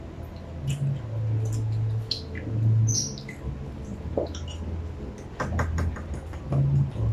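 Eating sounds of fried chicken and spaghetti: scattered small clicks and crackles of chewing and of hands and a plastic fork working at food and paper boxes, with a brief high squeak about two and a half seconds in and a low hum coming and going underneath.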